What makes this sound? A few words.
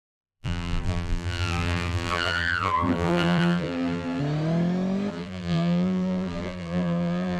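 rally car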